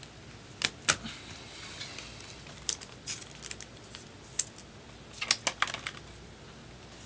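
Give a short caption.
A few scattered light clicks and taps over a quiet room, irregular rather than a steady rhythm.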